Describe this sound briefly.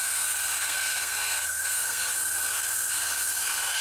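Airbrush hissing steadily as it sprays paint.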